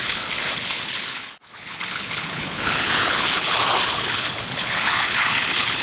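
Alpine skis carving giant-slalom turns on hard snow: a scraping hiss that swells with each turn and grows louder as the skier comes closer. The sound cuts out briefly about one and a half seconds in.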